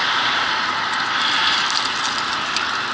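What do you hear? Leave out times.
Steady outdoor hiss of wind and water.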